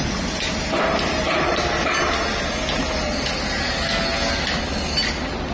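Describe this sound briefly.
Construction-site work noise: irregular sharp metal clicks and knocks over a steady low hum.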